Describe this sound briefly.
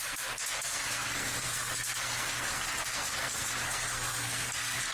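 Homemade half-yard cement mixer running: an electric motor turning the steel drum through V-belts, pulleys and pillow block bearings, a steady hum under a continuous rattle with fine rapid clicking.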